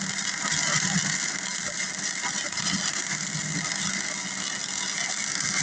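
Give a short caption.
Hobart Handler 120 wire-feed welder laying a flux-core bead.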